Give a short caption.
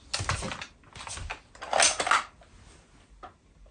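Plastic Nerf shotgun-style blaster being worked and fired.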